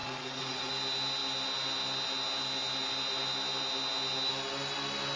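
Several brushless outrunner electric motors on a large model airplane running steadily at low throttle, a motor hum with a steady high whine above it.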